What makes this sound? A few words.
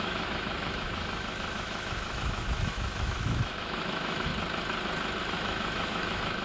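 vehicle engine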